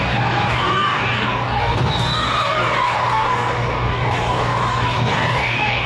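Volleyball rally on a gym court: several sharp slaps of hands and forearms on the ball over steady overlapping chatter and calls from players and spectators.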